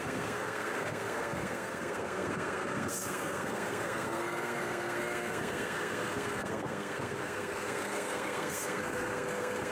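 Peugeot Jet C-Tech 50cc two-stroke scooter engine running while riding in slow traffic, with steady wind and road noise on the microphone. The engine note shifts up and down in pitch a few times, and there are two brief high hisses.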